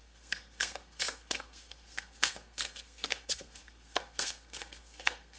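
A deck of tarot cards being shuffled by hand: a quick, uneven run of sharp card slaps, about three a second, starting about half a second in.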